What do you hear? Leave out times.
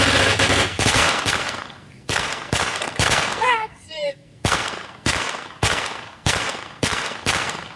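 Simulated machine-gun fire.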